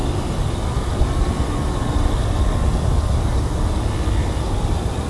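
Wind buffeting the microphone in a steady low rumble, with the faint, thin whine of a distant electric RC model plane, a ParkZone BF-109G with a two-blade propeller, flying overhead. The whine strengthens a little near the end as the plane comes closer.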